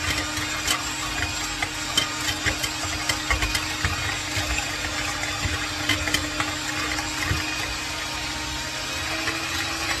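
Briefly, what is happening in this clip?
Electric hand mixer switched on and running steadily, its beaters clicking and rattling against a stainless steel bowl as it whips eggs and sugar until the mixture turns pale.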